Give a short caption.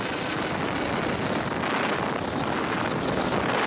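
Twin-engine offshore powerboat running at high speed: a loud, steady rush of engine and water noise with wind buffeting the microphone.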